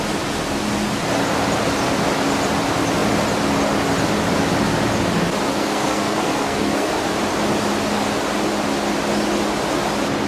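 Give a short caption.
Steady rushing of flowing water, an even noise with a faint low hum beneath it.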